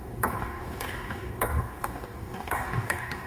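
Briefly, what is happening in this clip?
Table tennis rally.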